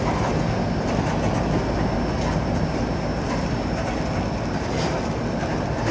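Norfolk Southern freight train rolling past at steady speed: a continuous rumble of the cars, with scattered wheel clicks over the rail joints.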